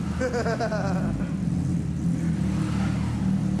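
Motorcycle engine idling steadily, with laughter over it about half a second in.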